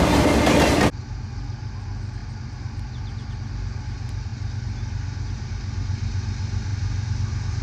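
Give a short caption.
CSX diesel freight locomotives passing close by. After a cut, a diesel locomotive's engine drones steadily and grows slowly louder as it approaches.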